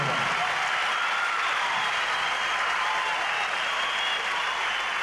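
Audience applauding steadily after a live performance, with voices calling out from the crowd over the clapping.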